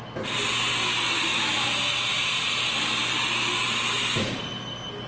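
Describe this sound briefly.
Haas TM-1 CNC vertical mill running over a steady low machine hum.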